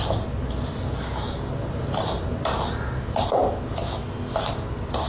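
A bare hand squeezing and rubbing a crumbly mixture of ground green gram, roasted coconut and sesame bound with jaggery syrup in a bowl: a series of short gritty rustles about twice a second, with one sharper click about three and a half seconds in.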